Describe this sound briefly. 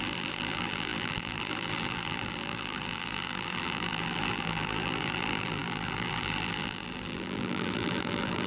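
Jet airliner engines running at taxi power: a steady rushing engine noise.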